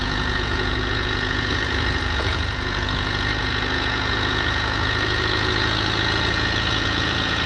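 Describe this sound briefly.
Diesel engine of a 1979 Allis-Chalmers 715B backhoe running steadily under load while the machine drives forward, pushing snow with its front loader bucket.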